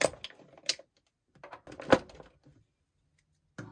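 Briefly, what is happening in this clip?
Toy packaging being handled: sharp plastic clicks and knocks as small figures are pulled from a clear plastic blister tray in a cardboard box, with a few longer stretches of rustling and scraping of plastic and cardboard.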